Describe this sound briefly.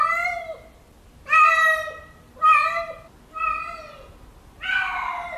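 A male cat's mating call.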